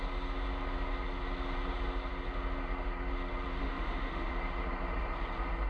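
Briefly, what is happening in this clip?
Supercharged C6 Corvette Z06's 7.0-litre V8 running steadily at low speed, with a deep even rumble and no hard revving.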